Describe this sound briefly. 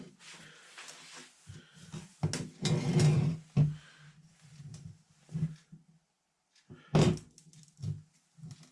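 A plaster cast being broken and pulled away from a welded steel-nut face mask: irregular bursts of crunching and scraping, with sharp knocks of the mask and plaster chunks on a wooden workbench.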